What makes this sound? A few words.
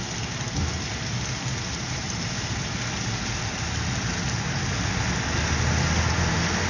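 rain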